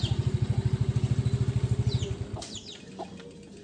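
Motorcycle engine idling with a fast, even low pulse, then shutting off about two and a half seconds in. Small birds chirp throughout with short falling calls.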